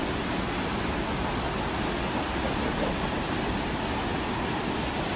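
Ocean surf: a steady, even rush of waves breaking on a sandy beach.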